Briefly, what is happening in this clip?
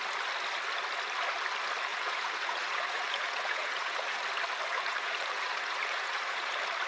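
Small forest stream running over rocks and a low cascade: a steady rush of flowing water with scattered small splashes.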